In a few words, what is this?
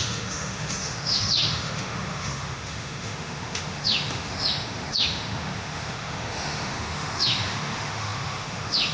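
bird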